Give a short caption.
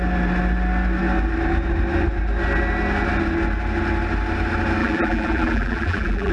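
Sprite/Midget race car's engine at racing revs, heard from inside the open cockpit: the pitch holds, drops and climbs again several times as the driver changes gear and lifts for corners, over a steady rush of wind and road noise.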